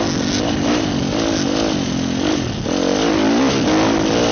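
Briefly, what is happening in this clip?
Dirt bike engine heard from the bike itself, revving up and falling back over and over as the rider works the throttle and gears.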